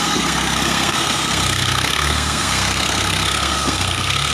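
Ford 3600 tractor's three-cylinder diesel engine running steadily as the tractor drives and turns, its engine note shifting briefly about two seconds in.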